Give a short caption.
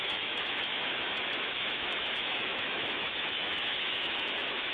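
Freight train of tank wagons rolling past at close range: a steady, loud, unbroken rush of wheels on rail.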